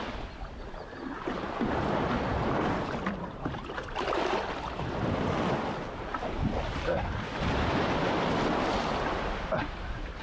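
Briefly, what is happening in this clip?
Small surf waves washing in over the shallows in several swells, with wind rumbling on the microphone.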